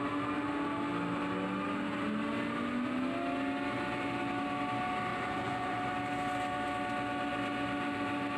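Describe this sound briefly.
Chilli-grinding plant machinery running loudly and steadily, with a machine whine made of several steady tones.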